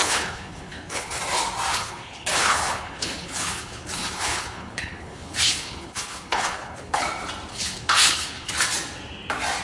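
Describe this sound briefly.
Steel trowel scraping and slapping wet cement mortar onto a rough concrete stair side and scooping it off a hawk.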